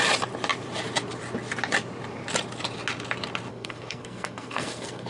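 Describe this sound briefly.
A mechanical pencil's blister package being pried open.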